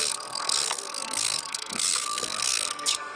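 Fishing reel clicking and ratcheting in repeated short bursts while a large hooked fish pulls against the hard-bent rod.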